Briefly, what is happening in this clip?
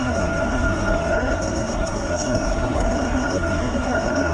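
Tractor driving while towing a loaded silage dump trailer, heard from on the tractor.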